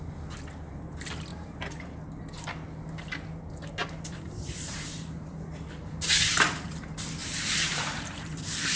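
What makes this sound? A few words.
garden hose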